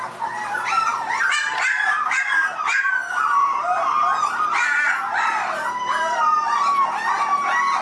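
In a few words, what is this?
puppy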